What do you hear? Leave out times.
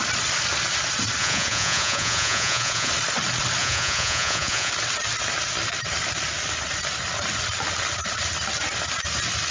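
Garlic, onion and tomato sizzling in hot oil in a non-stick frying pan, stirred with a slotted spoon that clicks and scrapes against the pan.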